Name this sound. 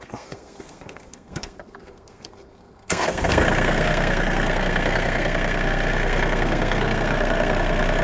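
tractor engine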